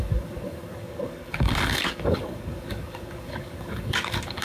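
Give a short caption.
A deck of tarot cards being shuffled and handled by hand.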